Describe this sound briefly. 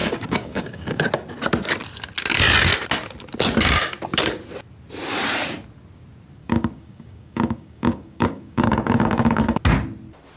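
Cardboard box and paper being handled: a box flap opened, a paper insert pulled out and a folded sheet unfolded, giving irregular bursts of rustling, scraping and crinkling with short pauses between them.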